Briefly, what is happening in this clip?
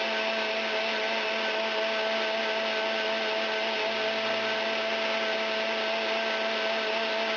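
Countertop blender running steadily, blending a smoothie of frozen fruit and greens, with a constant whine over a churning wash.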